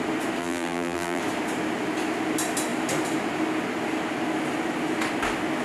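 Steady hum and rush of commercial kitchen ventilation, with a few metallic clinks of utensils and steel containers in the middle and near the end.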